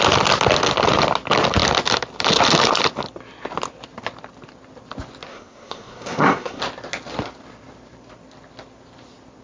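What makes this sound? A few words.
chip bag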